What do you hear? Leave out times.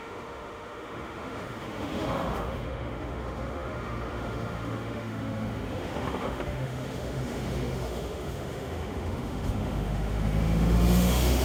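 City street traffic: cars going by with people talking.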